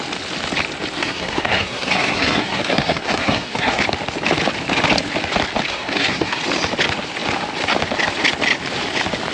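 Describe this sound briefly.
Mountain bike rolling down a rough, muddy trail: a continuous crackle and rattle of tyres over mud and stones and of the bike shaking, heard from a camera on the rider.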